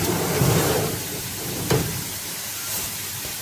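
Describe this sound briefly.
Kitchen handling sounds.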